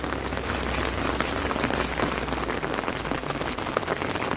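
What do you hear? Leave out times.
Steady rain falling on grass and a wet paved road: an even, dense patter that keeps up without a break.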